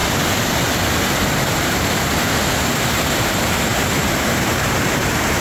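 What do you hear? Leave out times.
Waterfall pouring down a narrow rock gorge into a plunge pool: a loud, steady rush of falling water that does not change.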